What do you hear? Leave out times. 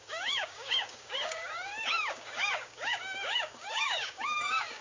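Newborn Scottish Terrier puppies squeaking and whimpering as they nurse.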